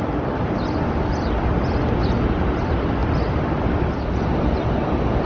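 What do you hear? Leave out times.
Steady outdoor city ambience: a low, even rumble of traffic and crowd noise, with faint short high chirps recurring throughout.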